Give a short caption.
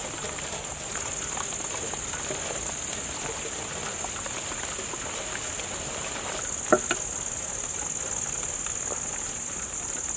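Steady, high-pitched chirring of an outdoor insect chorus, crickets or similar.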